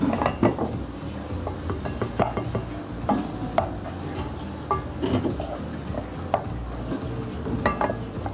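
A wooden spatula stirring and scraping tauco (fermented soybean paste) and ground spice paste around a coated pot, in irregular scrapes and knocks over a steady low sizzle of oil. The paste is being sautéed on turned-down heat.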